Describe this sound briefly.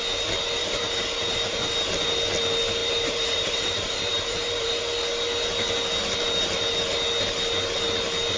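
Electric hand mixer running steadily at constant speed with a steady whine, its beaters whipping eggs and sugar in a glass bowl until the mixture turns pale and foamy.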